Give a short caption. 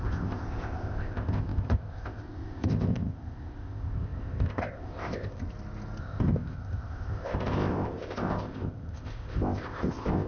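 Scrap metal being unloaded by hand from a pickup bed: irregular clanks and crashes as steel suspension parts and chain-link fencing are thrown onto a pile of old appliances, over a steady engine hum.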